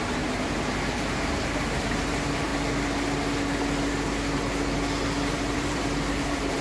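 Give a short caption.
Steady mechanical hum: one constant low tone over an even hiss, unchanging throughout.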